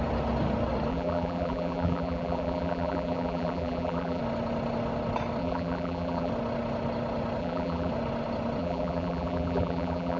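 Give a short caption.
Diesel engine on an Iveco 260E truck-mounted boom lift running steadily at idle, with two brief hisses.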